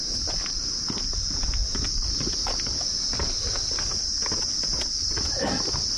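A steady high-pitched drone of insects, with footsteps scuffing down concrete steps.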